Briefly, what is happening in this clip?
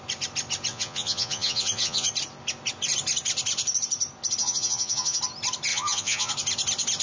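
A caged sogon (sogok ontong), a sunbird, singing long runs of rapid, high chirping trills, with two short pauses.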